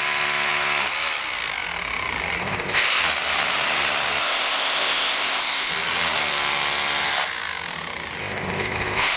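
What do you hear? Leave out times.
Corded electric demolition hammer with a chisel bit breaking up concrete, running continuously.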